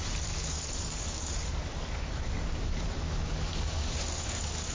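Steady background noise with a low hum and a high hiss that comes and goes twice.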